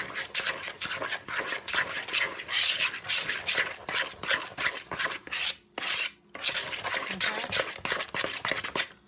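Spoon stirring thick cornbread batter in a mixing bowl: quick repeated wet scraping strokes against the bowl, pausing briefly a couple of times past the middle.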